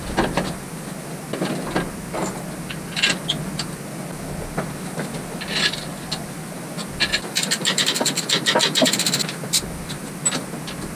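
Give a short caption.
Metal parts and hand tools clicking, knocking and scraping in a car's engine bay as a replacement alternator is fitted and its mounting bolts are started.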